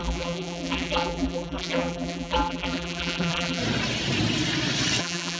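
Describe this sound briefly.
A few scattered knocks and clicks of kitchen work.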